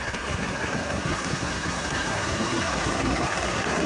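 Yanmar 4TNV98 turbocharged four-cylinder diesel engine running on a test stand, growing steadily louder as its throttle is opened.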